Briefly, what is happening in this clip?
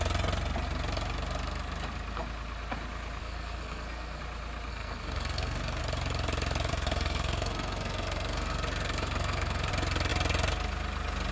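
Farmtrac tractor's diesel engine running as its front dozer blade pushes soil.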